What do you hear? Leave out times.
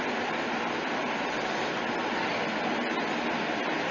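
Madrid Metro train running along an underground station platform and slowing to a stop, a steady rushing noise of its wheels on the rails.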